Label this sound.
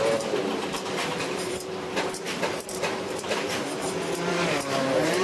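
motorbike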